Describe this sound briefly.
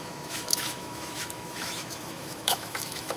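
Plastic wiring harness connector and corrugated loom being worked loose by hand on an LS engine, giving scattered irregular clicks and rustles.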